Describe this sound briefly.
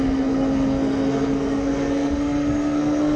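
Yamaha R6 sport bike's inline-four engine pulling steadily at freeway speed.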